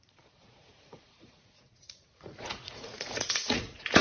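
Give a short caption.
Pink slime squished, kneaded and stretched by hand, making irregular bursts of popping and squishing.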